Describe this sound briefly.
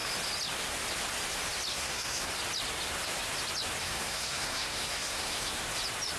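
Baya weaver calling.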